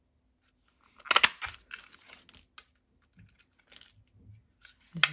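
A Stampin' Up! Strawberry Builder Punch clacking once, loudly, as it is pressed through white card stock about a second in. Light rustling and small clicks follow as the punch is turned over and the cut-out strawberry and scraps are taken out, with another click near the end.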